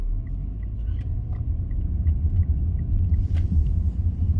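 Low rumble of a car's engine and tyres heard from inside the cabin while driving, growing a little stronger after the first half second. A faint regular ticking, about three ticks a second, runs through the first half.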